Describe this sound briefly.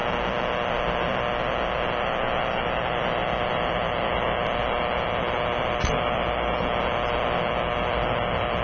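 Power-line radio interference heard through a Kenwood TS-480 transceiver in AM mode on the 6-metre band (50.125 MHz).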